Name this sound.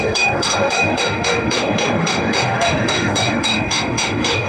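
boat machinery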